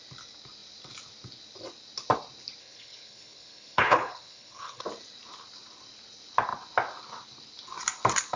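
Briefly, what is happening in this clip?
Metal fork stirring pinole (toasted ground corn) and milk in a small clay bowl, clinking and scraping against the bowl while mixing it into a lump-free paste.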